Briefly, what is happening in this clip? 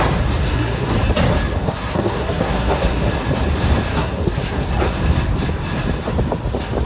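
Open-sided passenger car of a small train rolling along the track: a steady low rumble of wheels on rails, with scattered clicks and rattles.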